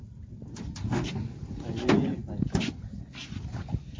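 Hollow knocks and bumps of people stepping and shifting about in small moored boats, several times over a steady low rumble.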